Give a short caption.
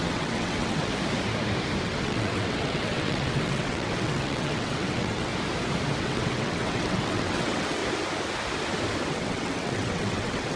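The Arve river in flood, its fast, muddy water rushing steadily below a bridge.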